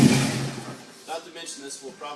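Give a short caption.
A 2018 Harley-Davidson Road King Special's V-twin engine running loud through its aftermarket exhaust.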